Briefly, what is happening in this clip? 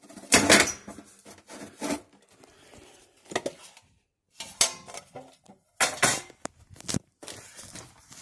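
Irregular clatter, knocks and rustling of household objects being moved and handled.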